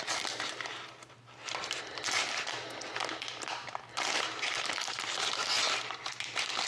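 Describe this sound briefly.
Silver foil wrapper of a sealed trading-card pack crinkling and crackling in long stretches as hands handle it and work at getting it open.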